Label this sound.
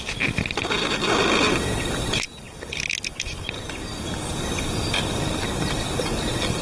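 outdoor ambience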